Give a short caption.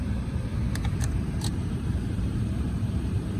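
Steady low rumble of cabin noise inside an Airbus A380 airliner taxiing.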